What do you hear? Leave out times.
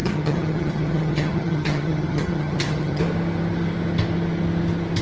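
Microwave oven running with a steady hum while microwave popcorn pops inside.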